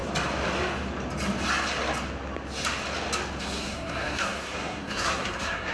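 Backhoe loader's diesel engine running as it moves slowly over a gravel- and mud-covered street, with a steady low rumble under repeated short scraping, crunching sounds and one sharp click a little before the middle.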